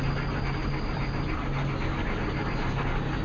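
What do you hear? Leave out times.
German Shepherd dog panting steadily.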